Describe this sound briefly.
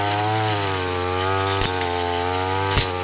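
YASUKA petrol brush cutter fitted with a metal blade, running at high speed as it cuts through dense ferns. Its engine pitch keeps wavering up and down as the blade meets and clears the growth, with occasional sharp clicks.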